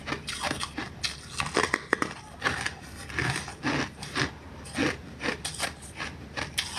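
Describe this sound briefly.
A person biting and chewing a block of frozen ice, a dense, irregular run of crisp crunches and cracks.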